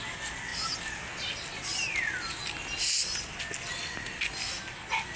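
Outdoor birds calling: a short call that falls in pitch about two seconds in, then a brief loud sound just after it, with a few short chirps later.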